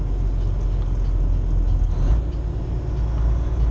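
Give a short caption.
Steady low rumble of a 2015 Kenworth T680's diesel engine and road noise, heard inside the cab while the truck rolls along the highway.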